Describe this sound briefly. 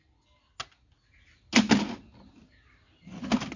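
Plastic toy gun firing repeatedly.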